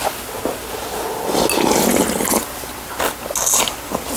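A person quietly sipping and slurping cold soybean-paste broth from a bowl, then slurping a spoonful near the end; soft wet mouth sounds.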